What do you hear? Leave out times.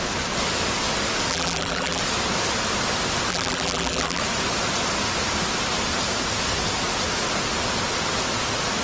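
Heavy rain pouring steadily.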